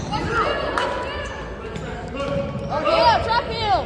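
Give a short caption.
Youth basketball game on a hardwood gym floor: the ball bouncing, sneakers squeaking, and crowd chatter echoing in a large hall.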